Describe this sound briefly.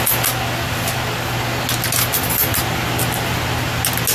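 Small metallic clicks and snaps as empty brass cartridges are pushed one by one into the side loading gate of an Umarex Winchester Model 1894 CO2 BB rifle. The clicks come irregularly, often two or three close together.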